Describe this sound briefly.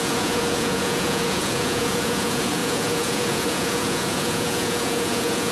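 Fish feed processing machinery running: a steady mechanical noise with a constant hum that holds unchanged throughout.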